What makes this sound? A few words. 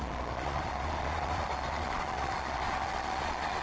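diesel train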